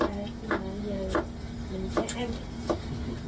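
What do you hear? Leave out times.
Kitchen knife slicing a cucumber on a plastic cutting board.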